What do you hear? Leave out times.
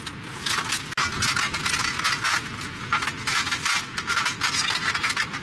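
Thin metal rods and plates of a folding stainless camp fire stand clinking and rattling as they are handled and fitted together, many short clicks in quick runs.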